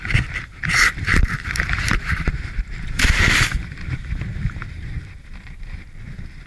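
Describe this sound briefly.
Skis ploughing through deep fresh powder, with irregular swishing and rustling that swells and fades with each turn.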